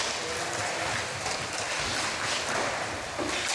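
Noise of a team game in play, with several sharp knocks and thuds about a second and a half apart.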